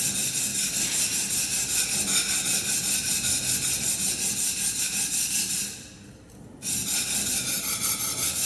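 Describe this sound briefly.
A steel plane iron from a Record No. 4 plane is rubbed freehand in fast, even back-and-forth strokes on an oiled Norton Crystolon silicon-carbide stone, making a loud scraping.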